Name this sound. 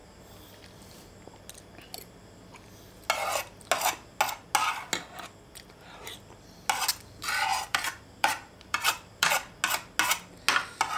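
cutlery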